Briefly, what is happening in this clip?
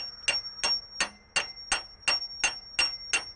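Hammer blows on a steel pickle fork wedged behind a leaf-spring fastener, driving the fastener out.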